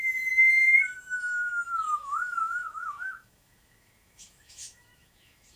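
African grey parrot whistling: a high steady note held for about a second, then a lower note that slides down and warbles up and down for about two seconds. Two faint clicks follow.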